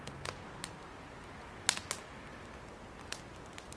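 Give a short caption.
Wood fire crackling in a fire pit.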